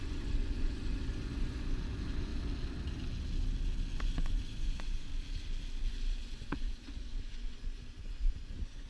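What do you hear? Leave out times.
Motorcycle riding on a wet road: the engine drones steadily under heavy wind buffeting on the microphone.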